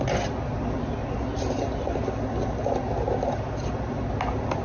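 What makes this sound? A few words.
jar lid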